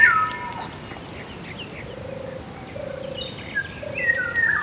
Calot, Azillanet, France - Spring in the garden: Oriole and other birds
Sound recording in the garden during spring: Oriole (Loriot) is singing, some others birds around and a few chicken in background. A light wind in the trees in background.
Recorded with a MS setup Schoeps CCM41+CCM8 in a Cinela Zephyx windscreen, on a Sound Devies 633 Recorder.
Recorded on 3rd of May 2017 in the early morning in my garden in South of France.
3 May 2017